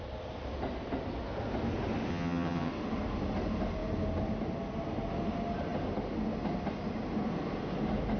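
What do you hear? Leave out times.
JR limited express electric train gathering speed past the platform.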